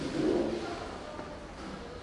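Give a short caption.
Background chatter of several people.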